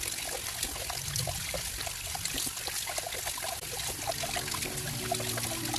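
Kitchen tap running into a sink full of water as cucumbers are rubbed clean by hand: a steady pour with splashing and sloshing.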